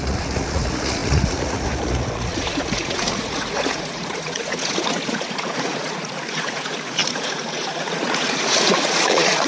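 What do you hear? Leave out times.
Wind buffeting a GoPro's microphone, with sea water washing against a rock breakwater.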